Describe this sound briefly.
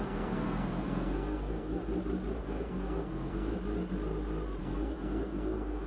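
Kawasaki Ninja ZX-10R's inline-four running steadily and loudly through a freshly fitted SC Project S1 full-system exhaust, the engine still warming up.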